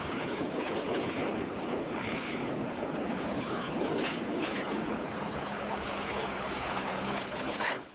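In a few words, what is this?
vehicle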